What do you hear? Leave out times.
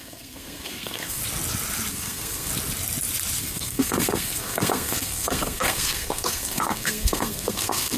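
Dried red berries sizzling as they fry in oil in a small metal frying pan, stirred with a wooden spoon that scrapes and clicks against the pan many times.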